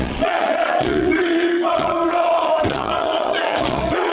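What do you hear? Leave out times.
A group of men performing a Māori haka.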